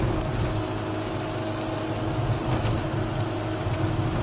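Steady car-interior driving noise: engine hum and tyre noise on a wet road.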